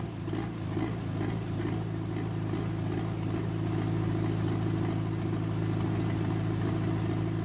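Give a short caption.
John Deere pulling tractor's diesel engine running at idle through its open vertical exhaust stack.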